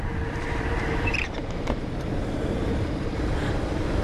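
Motorcycle engine running at a steady road speed, heard from the rider's seat, mixed with heavy wind and road noise.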